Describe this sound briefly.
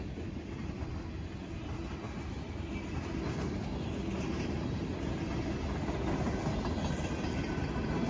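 Freight cars of a long mixed train rolling past close by: a steady heavy rumble with clickety-clack of wheels over rail joints, and thin high wheel squeals now and then. The loudness swells and eases a little as the cars go by.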